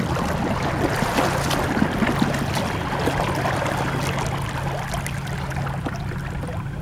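Water rushing and trickling along a small boat's hull under way, with scattered small splashes and a steady low hum underneath.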